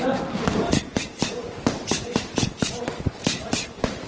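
Boxing gloves striking a hanging heavy punching bag in rapid combinations, about a dozen sharp thuds in quick succession.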